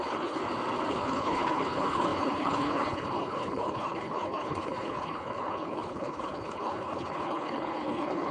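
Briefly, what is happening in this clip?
Sur-Ron X electric dirt bike under way: a steady motor and drivetrain whine that drifts up and down in pitch with speed, over tyre and wind noise. The bike's bearings are noisy.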